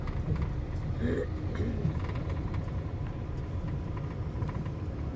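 Steady low rumble of vehicle engines running, with a faint steady whine above it.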